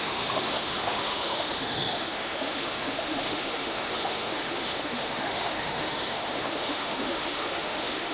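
Steady rush of a flowing creek, with a brief handling knock and rattle in the first half-second as the plastic gold pan is moved.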